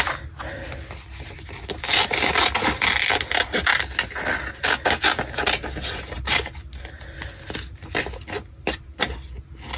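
Scissors cutting rub-on transfer elements out of a sheet with a plastic backing: irregular rasping snips and sheet rustle in short clusters, with brief pauses between them.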